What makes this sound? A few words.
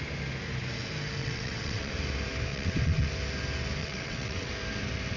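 espresso machine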